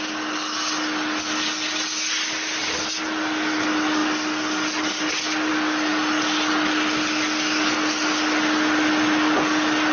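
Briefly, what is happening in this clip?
Vacuum cleaner running steadily, a rushing suction noise over a constant motor hum, as it sucks dust from a computer case's vented side cover.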